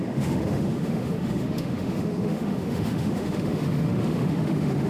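Airbus A320 cabin noise during the ground roll after landing: a steady low rumble of the jet engines at low thrust and the wheels on the runway, with a few faint rattles.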